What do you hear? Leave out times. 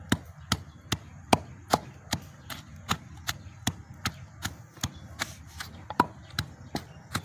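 Long wooden pestle pounding a wet mash of red vegetables in a wooden mortar.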